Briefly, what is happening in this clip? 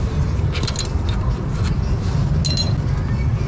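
Irregular metal clicks and clinks of pliers and hand tools on a rear drum brake's shoe springs and retaining hardware as the brake is taken apart, over a steady low rumble.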